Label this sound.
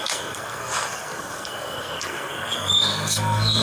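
wrench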